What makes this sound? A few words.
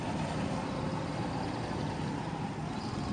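go-kart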